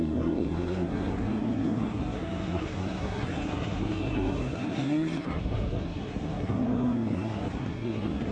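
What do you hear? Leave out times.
Yamaha YFZ450R quad's single-cylinder four-stroke engine being ridden hard, its note climbing and falling over and over as the rider accelerates and backs off.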